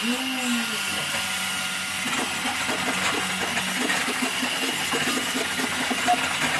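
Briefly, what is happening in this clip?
A 3D printer running.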